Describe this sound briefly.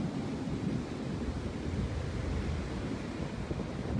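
Heavy surf breaking and washing up the beach, with wind buffeting the microphone as a low rumble.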